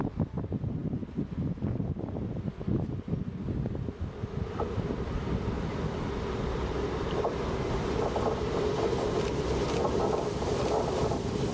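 Wind buffeting the microphone, then the engine drone of two DB Cargo class 6500 diesel-electric locomotives heading a freight train, steadily growing louder from about four seconds in as the train approaches.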